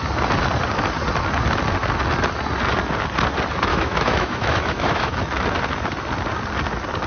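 Center-console boat running at speed: wind rushing and gusting over the microphone and water rushing along the hull, a steady loud noise with stronger gusts in the middle.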